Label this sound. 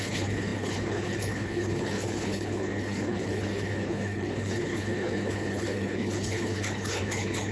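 machine hum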